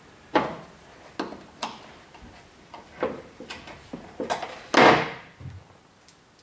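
Small tools and parts knocking and clacking on the plastic tray of a wheel balancing machine as they are handled and set down: a series of light, separate knocks, the loudest a little over four and a half seconds in with a short ring after it.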